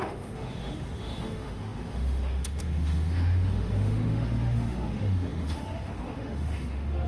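Low, steady rumble of a nearby motor vehicle engine in street traffic, swelling about two seconds in, with indistinct voices under it and a sharp click right at the start.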